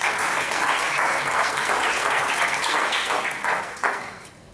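Audience applauding: a dense round of clapping that starts right away, dies down after about four seconds and ends with a few last scattered claps.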